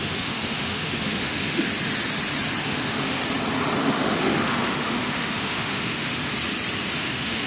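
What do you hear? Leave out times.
Steady traffic noise on a slushy street: tyres hissing on wet snow with engines running.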